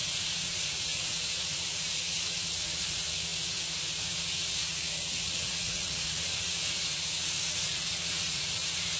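Steady commercial-kitchen background noise: an even hiss over a low, steady hum, with no distinct events.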